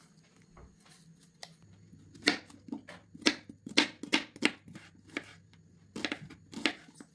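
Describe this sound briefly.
Kitchen knife chopping an onion on a bamboo cutting board: sharp knocks of the blade on the wood, some in quick runs.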